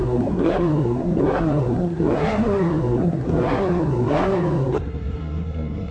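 Kawasaki ZX-10R inline-four with an SC-Project aftermarket exhaust being revved in short blips, about one a second, the pitch jumping up and sliding back down each time. A bit over four and a half seconds in it cuts suddenly to the steady low rumble of the bike running at low speed.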